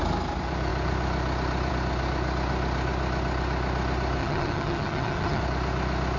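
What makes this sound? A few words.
tractor engine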